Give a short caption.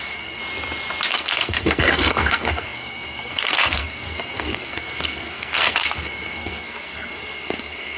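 A cat clawing and scuffling on a rug.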